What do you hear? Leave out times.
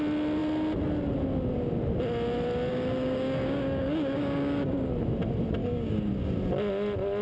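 Single-seater formula race car engine heard from on board, pulling hard away from a standing start. The pitch rises and steps down at each upshift. Later the revs repeatedly fall and climb again as the car brakes, shifts down and accelerates through a run of bends.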